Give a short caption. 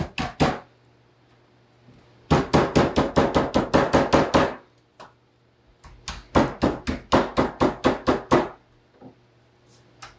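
Claw hammer pounding the folded edge of a sheet-metal sheet flat against a wooden table.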